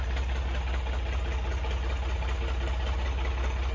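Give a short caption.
John Deere 5050's three-cylinder diesel engine running hard under heavy load, pulling in a tractor tug-of-war with its front wheels lifted.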